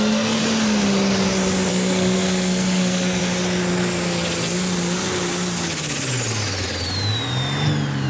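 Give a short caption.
Pulling tractor's engine running hard under load.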